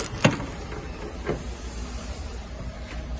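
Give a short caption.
Metal knocks and clicks of hand tools and steel suspension parts being handled during work on a car's front shock absorber strut.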